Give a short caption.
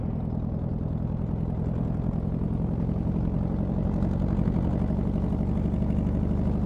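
Boom trike's engine running on the road, heard from the rider's seat.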